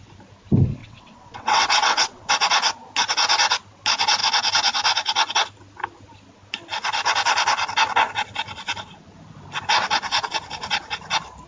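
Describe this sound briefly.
Flat hand file rasping over an 18ct gold ring's rubover setting, filing down and shaping the gold freshly built up by welding. It comes in six bursts of quick strokes with short pauses between them.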